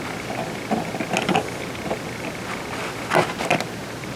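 Fingers pressing on a DVD case's plastic centre hub to release the disc: a few faint plastic clicks and taps, with one sharper click a little over three seconds in.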